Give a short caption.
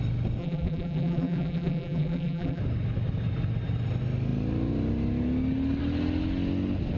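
Touring motorcycle engine running steadily at road speed under wind noise.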